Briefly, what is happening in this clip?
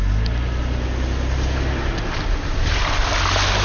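A Jeep Cherokee's 4.0 straight-six engine runs steadily at low speed while its tyres plough through a muddy puddle.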